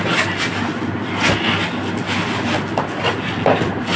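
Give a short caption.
A cardboard box and its inner cardboard packing being handled and pulled apart by hand: the flaps rustle and scrape, with irregular scratchy scrapes and soft knocks.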